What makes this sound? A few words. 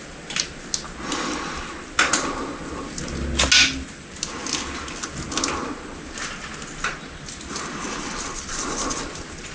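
paper rustling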